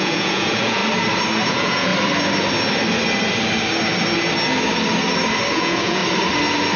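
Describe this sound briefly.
Steady, loud rushing background noise of a large indoor mall hall.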